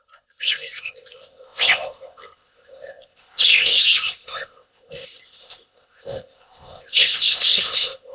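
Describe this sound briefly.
Budgerigars chattering in an aviary: short, harsh chirps and squawks in scattered bursts.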